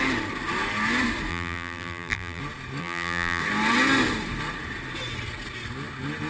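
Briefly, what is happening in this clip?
Snowmobile engine revving up and falling back with the throttle while riding a trail, its pitch rising and falling several times.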